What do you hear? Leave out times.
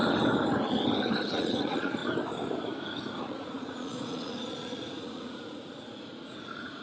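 Propane roofing torch burning steadily as it heats and burns off old mastic and coating from a flat roof so a new membrane can bond.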